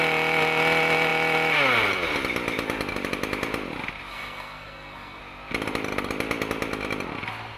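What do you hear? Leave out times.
Small two-stroke brush cutter engine revved hard.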